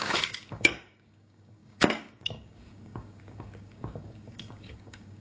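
Coffee capsules rattling and clinking as they are poured from a box into a glass jar, followed by scattered clicks and knocks, one sharp knock about two seconds in, as the capsules settle and the glass lid is set on the jar.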